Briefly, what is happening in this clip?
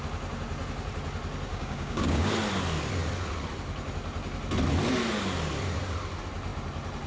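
Honda XRE 300's single-cylinder four-stroke engine idling steadily.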